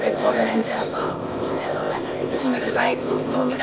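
A woman talking over the steady chatter of a crowd in a large hall.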